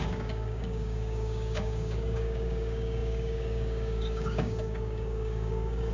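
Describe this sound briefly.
Kubota KH-60 mini excavator's diesel engine running under hydraulic load, with a steady hydraulic whine.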